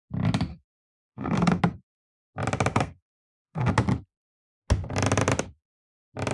Sound effects > Objects / House appliances
Foley Creak Wood Floor Sequence Stereo
Floor Creak (Wood, Old) - Sequence. You can edit it with Reaper/Audacity/etc. Gear: Sony PCM D100.
creak, vintage, interior, squeaky, wood, house, woodcreak, steps, floor, squeaking, footsteps, wooden, rustic, squeak, floorboard, old, creaking